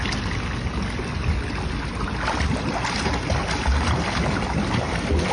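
Light splashing of a child kicking through a swimming pool, under a steady rumble of wind on the microphone.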